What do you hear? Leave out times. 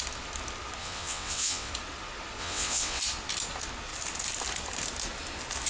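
A utility knife cutting and pulling away the clear plastic film wrapped around a headset's headband: irregular sharp crackles and clicks of plastic, over a low steady hum.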